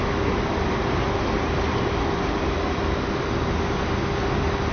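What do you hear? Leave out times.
Street traffic noise: a steady rumble of cars and an Alstom Citadis tram crossing the junction.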